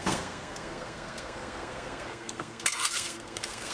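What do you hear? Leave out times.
Food-truck kitchen noise.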